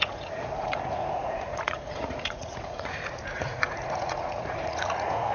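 Close-miked eating: wet chewing and mouth smacks, with scattered sharp clicks as fingers scoop rice and pounded cassava leaves from an enamel plate.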